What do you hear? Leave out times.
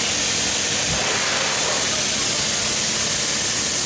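Car wash bay noise: a loud, steady hiss of water spray and compressed air from the wash equipment, with no breaks or changes.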